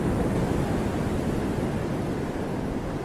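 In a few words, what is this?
ocean surf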